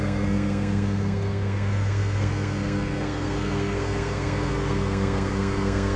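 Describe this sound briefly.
Exmark Turf Tracer 60-inch walk-behind mower running steadily while cutting grass: its Kohler EFI engine holds an even pitch under the whir of the spinning deck blades.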